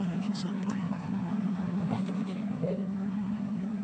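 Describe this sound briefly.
Falcon Heavy rocket's 27 Merlin engines firing during ascent, a steady, loud, low rumble with no break.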